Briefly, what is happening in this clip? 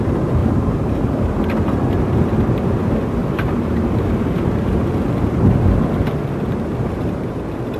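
A car driving along a road: a steady low rumble of tyres and engine.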